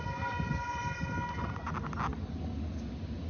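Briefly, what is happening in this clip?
Metrolink commuter train running past with a steady, high-pitched ringing tone of several notes held over its running noise.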